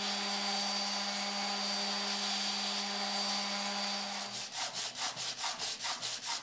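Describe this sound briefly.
Sandpaper rubbing over a wooden tobacco-cutter handle in fast, even back-and-forth strokes.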